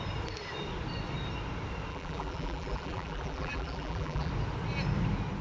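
Wind rumbling on the microphone, with faint, short, high chirps scattered through it.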